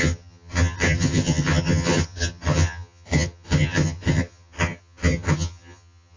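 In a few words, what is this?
keyboard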